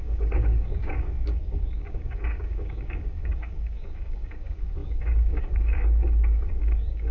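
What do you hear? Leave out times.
Vibrations of a tall wooden maypole and its taut guy wires picked up by contact microphones: a steady low rumble with irregular ticks and taps.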